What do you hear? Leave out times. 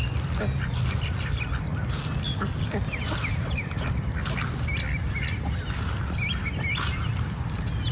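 Ducks calling: many short, scattered calls over a steady low rumble.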